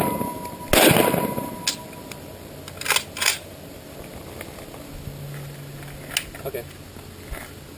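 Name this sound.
rifle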